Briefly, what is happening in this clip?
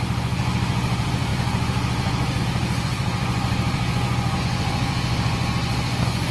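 A 42-inch bandsaw mill running steadily while a teak log is sawn lengthwise on its carriage.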